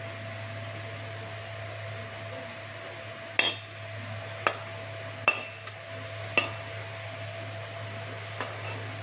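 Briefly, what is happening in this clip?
Serving spoon clinking and knocking against the cooking pan and serving bowl as the cooked kochur shak is dished out.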